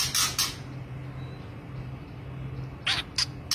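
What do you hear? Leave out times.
White-rumped shama giving short, harsh calls in three quick bursts.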